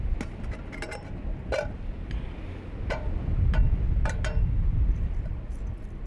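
Light metallic clinks and clicks, about nine in the first four and a half seconds and loudest near two seconds in, from handling a small metal camping kettle on a gas stove, over the low rumble of wind on the microphone.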